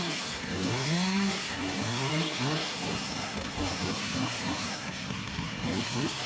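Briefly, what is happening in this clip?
Gasoline chainsaw revving up and cutting across a squared pine cant.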